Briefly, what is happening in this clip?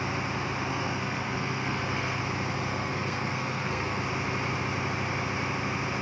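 Engine aboard a bagang lift-net fishing boat running at a steady idle-like drone, even and unchanging throughout, with a low hum and a hiss on top.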